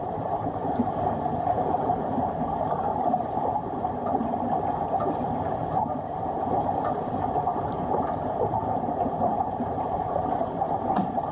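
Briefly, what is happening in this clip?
Steady muffled rushing of water heard underwater through a camera lying on the bottom of a swimming pool, with a few faint ticks.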